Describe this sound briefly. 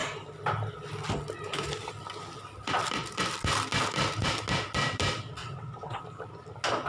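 Soaked biryani rice tipped from a plastic colander into a large aluminium pot of boiling liquid. There are a few scattered knocks.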